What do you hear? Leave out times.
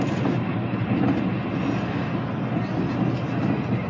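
Interior of a Volvo-chassis Optare Olympus double-decker bus under way: the diesel engine running steadily with road and tyre noise, and a few light clicks and rattles.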